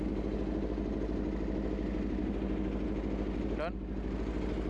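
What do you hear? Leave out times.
Aprilia RSV4's V4 engine idling steadily.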